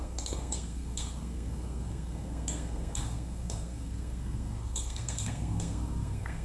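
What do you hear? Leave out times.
Scattered, irregularly spaced clicks of a computer mouse, about a dozen, over a faint steady low hum.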